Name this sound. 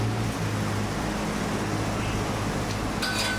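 hammer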